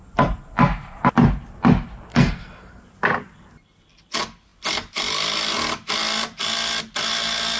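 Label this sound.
hammer and drill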